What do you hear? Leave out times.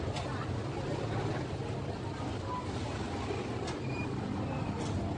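Steady street traffic noise with voices in the background, and a few short, sharp snips of steel scissors cutting through eel flesh and bone.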